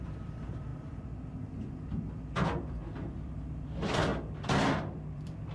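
Steady low hum of the tender's engine and crane while a crane-hung bag of salmon is lowered into a plastic fish tote and shifted by hand. Three loud rushing, scraping noises come about two, four and four and a half seconds in.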